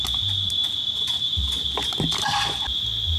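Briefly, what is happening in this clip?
A steady, unbroken high-pitched insect trill, crickets or similar, with scattered light clicks and knocks.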